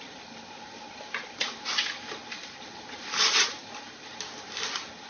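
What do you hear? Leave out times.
Kitten pawing at and scrabbling against a plastic laundry basket, a series of short scratching and scraping bursts.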